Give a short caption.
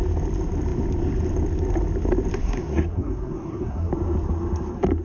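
Mountain bike riding down a rough dirt trail, heard on the rider's camera as a loud, steady low rumble of wind buffeting and trail rattle.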